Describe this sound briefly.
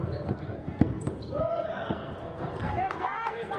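Basketball game on a hardwood gym floor: the ball bouncing and sneakers squeaking as players run.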